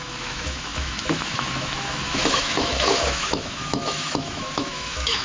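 Chilli spice paste with lemongrass sizzling as it is stir-fried in an aluminium wok, the sizzle growing fuller about one and a half seconds in. A metal spatula scrapes and clicks against the pan several times as it stirs.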